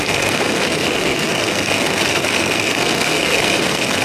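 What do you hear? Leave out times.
A vehicle engine running steadily under a constant wash of noise, with no change in pace.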